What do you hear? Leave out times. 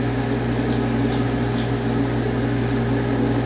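A steady low mechanical hum, with a few scattered light knocks of a knife on a wooden cutting board as raw chicken breasts are sliced.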